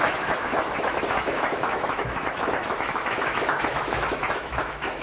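Audience applauding: a dense patter of many hands clapping that thins to a few separate claps near the end.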